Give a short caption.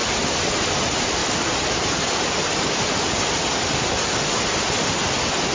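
Steady rushing of a large waterfall, Ōko Falls, a constant even hiss-like wash of falling water with no change in level.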